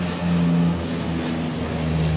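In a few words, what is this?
airplane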